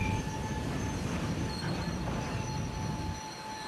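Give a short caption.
Norfolk Southern freight train cars rolling past with a steady high-pitched wheel squeal.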